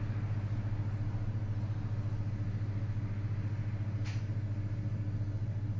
garage sounds, Chickerell, Dorset, UK
1 May 2014